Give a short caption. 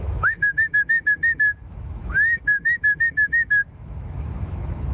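A person whistling to call a dog.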